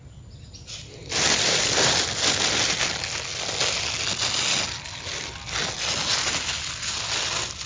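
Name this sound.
rustling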